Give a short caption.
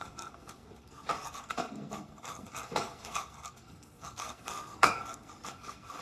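Cats eating wet food out of open metal cans on a tile floor. The tins scrape and clink irregularly.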